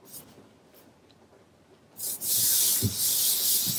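Hands rubbing over a sheet of patterned paper to smooth it down: a couple of faint taps, then about halfway in a steady papery hiss with a few soft thumps as the palms press.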